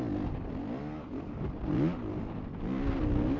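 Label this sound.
dirt bike engine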